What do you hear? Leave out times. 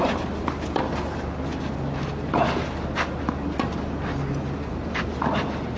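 Tennis rally.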